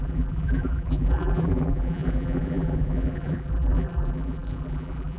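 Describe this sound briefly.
Yamaha Cygnus 125 scooter riding in traffic: engine and road rumble with wind on the microphone.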